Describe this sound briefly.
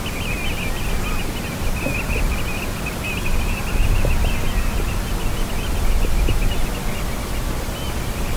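Small birds chirping and trilling throughout.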